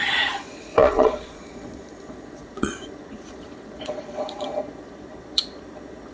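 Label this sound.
drinking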